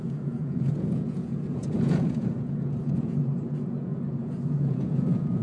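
Steady low engine and road rumble heard from inside a moving car's cabin, with a brief louder swell about one and a half seconds in.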